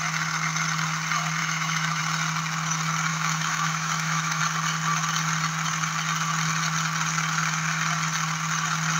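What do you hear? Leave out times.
Bedini SHK pulse motor/generator running steadily: an even, unchanging low hum with a faint rattly hiss above it.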